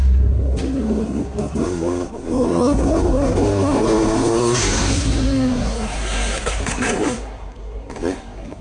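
Motocross bike engine revving hard and climbing through a few gear changes as it accelerates. About five seconds in the engine note drops away and fades.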